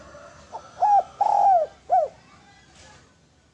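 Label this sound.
dove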